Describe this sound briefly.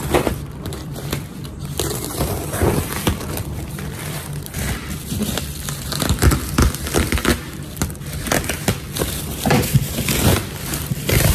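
Plastic packaging crinkling and tearing as a parcel in a black plastic mailer bag is cut open and unwrapped by hand, down to bubble wrap.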